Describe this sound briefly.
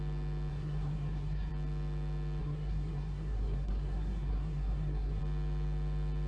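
Steady electrical mains hum, with a strong low drone and a stack of fainter buzzing overtones above it. It does not change in pitch or level, and no track or engine sound is heard.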